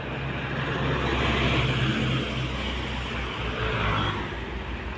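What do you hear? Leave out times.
Road traffic passing close by: cars and motorcycles going past one after another, engine hum and tyre noise swelling and fading with each pass.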